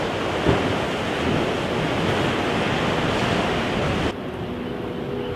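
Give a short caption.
Ocean surf breaking and washing over rocks, a dense rush mixed with wind.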